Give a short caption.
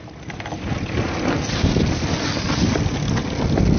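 Wind rumbling on the microphone over water washing along the hull of a small sailboat under way.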